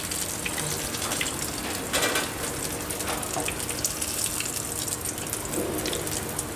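Soyabean and chana dal kababs shallow-frying in hot oil: a steady sizzle with fine crackling. A slotted spatula knocks and scrapes in the pan a couple of times as patties are lifted out.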